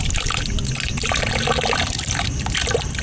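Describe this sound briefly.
Water splashing and trickling in irregular spells.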